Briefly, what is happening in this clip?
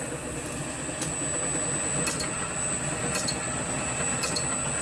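Small metal lathe running steadily, spinning a brass flywheel in its chuck.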